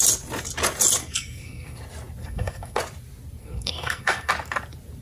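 Plastic Littlest Pet Shop figurines handled and set down on a plastic toy playset: scattered light clicks and taps of plastic on plastic.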